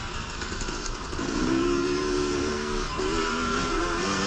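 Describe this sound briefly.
Dirt bike engine revving hard and easing off again and again, its pitch rising and falling with the throttle, with short dips between pulls.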